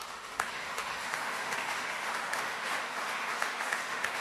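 Audience applauding, many hands clapping at a steady level. It sets in suddenly right at the start.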